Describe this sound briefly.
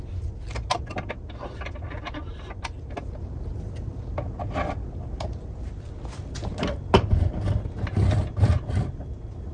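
Scattered light clicks, clinks and knocks of small screws, nuts and the pressed-steel parts of a Tonka toy dump truck being handled and fitted together, over a low steady hum.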